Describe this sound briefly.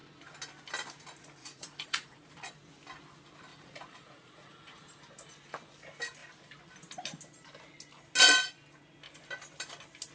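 Plastic covered cat litter box being handled by a toddler: scattered clicks, clacks and rattles of plastic and litter over a steady low hum.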